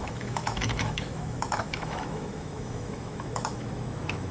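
Computer keyboard keystrokes, faint and scattered: a quick run of taps in the first two seconds, then a few single clicks.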